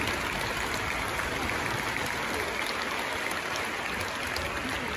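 Large audience applauding steadily, many hands clapping at once.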